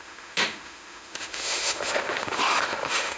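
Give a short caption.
Shredded cheese being sprinkled by hand from a plate onto an egg crepe in a cast iron pan: soft rustles and crackles.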